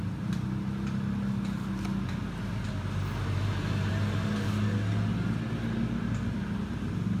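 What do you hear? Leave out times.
Honda Beat FI scooter's single-cylinder engine idling steadily after its ECU reset, with a few light clicks over it.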